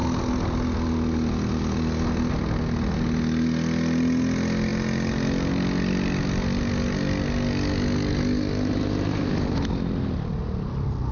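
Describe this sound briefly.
Briggs & Stratton LO206 single-cylinder four-stroke kart engine running at racing speed.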